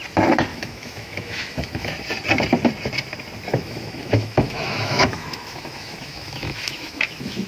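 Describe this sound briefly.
Irregular knocks, clicks and scraping as a hinged bed panel is lifted, folded over on its hinges and set down inside a car, with rustling of bedding.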